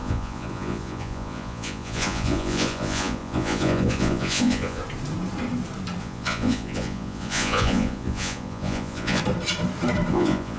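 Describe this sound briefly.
A raccoon's claws clicking, tapping and scraping on wooden ladder rungs as it climbs, in irregular bursts.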